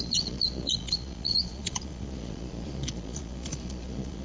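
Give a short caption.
Whiteboard marker squeaking in short strokes on the board.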